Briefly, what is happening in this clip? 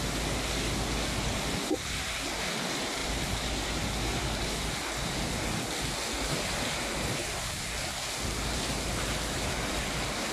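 Typhoon-force wind gusting and heavy rain pouring, a steady rushing noise with the wind buffeting the microphone. Two sharp knocks cut through.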